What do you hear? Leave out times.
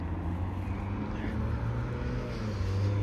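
Road traffic on a busy street: a steady hiss of cars and tyres passing.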